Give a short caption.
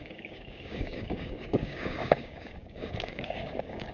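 Mountain bike rolling fast down a dirt trail.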